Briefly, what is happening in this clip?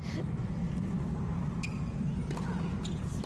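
Tennis rally on a hard court.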